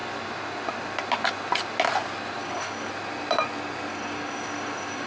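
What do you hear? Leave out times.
Scattered light clicks and clinks of tableware.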